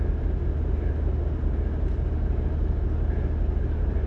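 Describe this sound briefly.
A large engine running steadily close by, a deep, even rumble.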